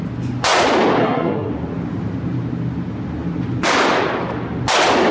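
Three gunshots in an indoor shooting range, the first about a second in and two more close together near the end. Each is a sharp report followed by a long reverberant tail, over a steady low hum.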